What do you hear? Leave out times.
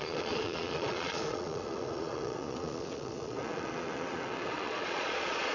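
Oxy-acetylene cutting torch flame hissing steadily as it plays on a steel fence pipe.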